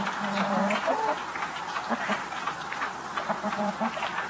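Backyard hens making soft, drawn-out low calls: a couple about half a second in and a few shorter ones about three and a half seconds in.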